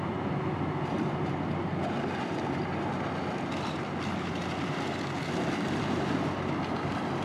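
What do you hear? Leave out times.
Large tracked excavator (Kobelco SK485) running steadily while its bucket tears into a wood-frame house, with repeated cracking, splintering and crashing of falling wood and debris over the engine.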